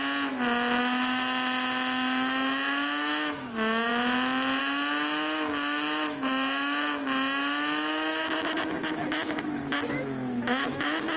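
Car engine held at high revs during a burnout, its pitch dipping and climbing back about four seconds in and again about six seconds in, then turning rougher and noisier near the end.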